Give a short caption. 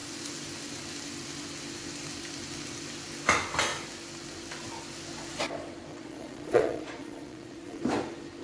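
Spaghetti noodles being stir-fried in a wok: a steady sizzle under irregular clacks and scrapes as a metal spatula and a plastic spatula toss the noodles against the pan.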